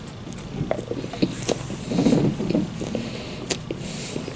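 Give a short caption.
Close-up chewing of a bite of dinner roll: soft, wet mouth sounds with a few sharp clicks scattered through.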